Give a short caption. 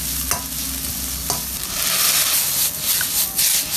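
Food frying in hot oil in a wok, sizzling and bubbling as sliced garlic and beaten egg go into the oil, with a metal ladle clinking and scraping against the wok as rice is stirred.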